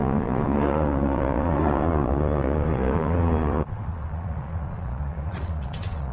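Steady low background rumble with a faint hum, which cuts off abruptly about three and a half seconds in. After that, quieter background with a few sharp clicks near the end.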